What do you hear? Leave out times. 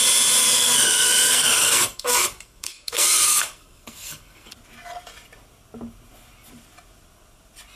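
Electric drill boring into a wooden board with a wood auger bit.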